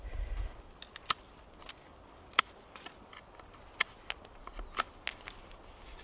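A blade carving a wooden stick by hand: a few sharp, isolated clicks as it bites into the wood, then a longer scraping stroke near the end.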